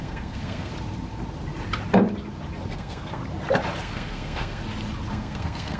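Steady low rumble of wind on the microphone outdoors, with a few brief sounds on top, the loudest about one and a half seconds in.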